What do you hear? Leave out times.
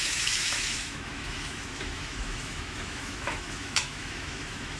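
Minced beef sizzling in hot oil in a frying pan.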